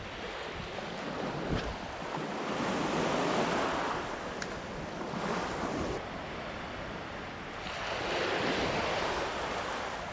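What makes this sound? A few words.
ocean waves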